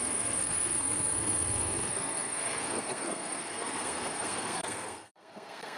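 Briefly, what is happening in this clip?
Freight train of covered wagons rolling past with steady wheel and rail noise.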